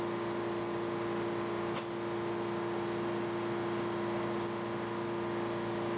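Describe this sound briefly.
Old sawmill running between cuts: the large circular head saw spins free while the mill's engine runs steadily, a loud even hum with several held tones.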